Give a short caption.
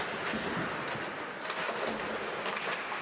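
Ice hockey play at the rink: skate blades scraping the ice, with scattered clacks of sticks and puck, over a steady rink din.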